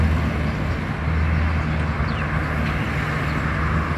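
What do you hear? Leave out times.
Steady urban street background: distant road traffic with a constant low hum.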